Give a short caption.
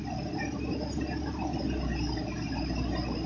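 Water gushing from an outfall into a shallow concrete channel: a steady, low rushing.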